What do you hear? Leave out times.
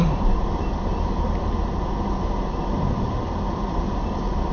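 Steady low engine and road rumble inside a car crawling in city traffic.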